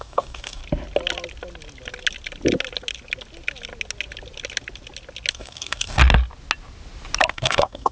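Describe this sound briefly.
Water and handling noise picked up by a GoPro underwater: scattered clicks and knocks over a low murmur.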